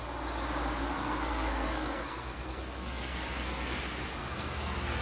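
Steady low rumbling background noise with no distinct events, swelling slightly about one and a half seconds in and then holding even.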